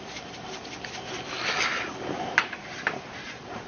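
Seasoning shaken from a shaker can, a brief soft hiss about one and a half seconds in, then two light knocks as the can is set down on the wooden cutting board.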